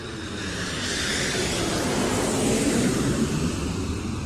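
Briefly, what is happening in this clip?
Boeing 747 jet airliner flying overhead.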